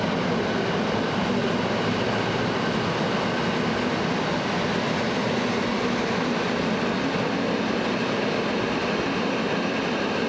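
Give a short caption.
FS E 646 electric locomotive pulling away with its train of FS type 1959 coaches.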